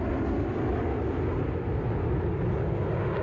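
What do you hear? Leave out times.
F-16 Fighting Falcon jets of the U.S. Air Force Thunderbirds flying over in formation.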